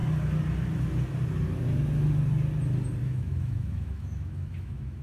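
Low engine drone of a passing motor vehicle, swelling about two seconds in and fading toward the end.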